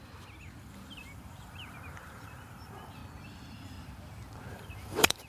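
A golf iron striking the ball heavy, catching the turf just behind it, heard as one sharp impact about five seconds in. Before it there is a low outdoor background with faint bird chirps.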